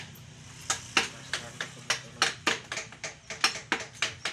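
Wooden mallet driving a chisel into teak, a sharp knock with each blow. The blows are sparse in the first second, then come about four a second.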